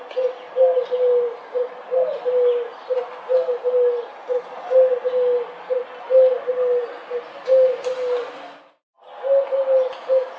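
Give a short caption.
Pigeons cooing.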